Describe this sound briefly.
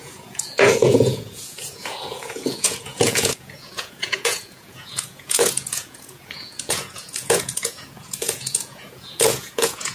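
Box-cutter blade carving through a hand-held block of re-molded, pressed soap chunks: irregular crunchy cuts and scrapes, with soap crumbling off.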